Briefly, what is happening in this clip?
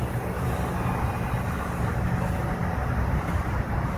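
Nissan D21 pickup's 2.0-litre four-cylinder engine idling steadily.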